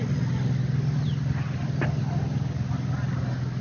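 Motorbike engine running at a steady cruise with road noise as it rides along, a constant low hum.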